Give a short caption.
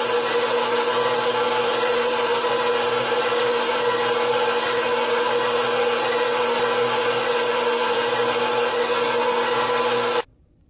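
KitchenAid stand mixer motor running steadily at one pitch, its flat beater mixing eggs in the stainless steel bowl.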